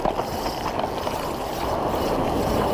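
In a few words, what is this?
surf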